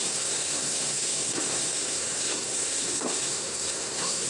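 Beans and scrambled egg sizzling in a hot pan while a wooden spatula stirs through them, with a few light scrapes against the pan.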